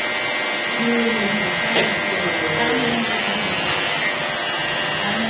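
Cordless electric hair clipper running steadily with a thin, even whine as its blade shaves hair close to the scalp.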